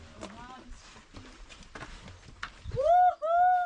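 Footsteps and trekking-pole taps on a rocky trail, a few scattered clicks. About three seconds in comes a high-pitched voice sound in two drawn-out syllables, each rising and falling in pitch, much louder than the steps.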